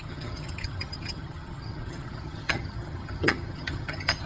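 A few light metallic clicks from a storm door handle set as its parts are handled and fitted onto the door, spaced roughly a second apart in the second half, over a steady low background rumble.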